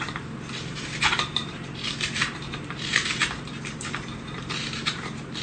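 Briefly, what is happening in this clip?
Carving knives slicing thin shavings from a wooden spoon blank by hand, a hook knife hollowing the bowl and a straight knife shaping it. They make a string of short, irregular cutting strokes.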